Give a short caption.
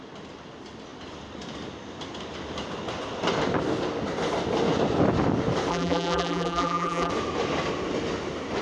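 An R179 subway train pulls into the station.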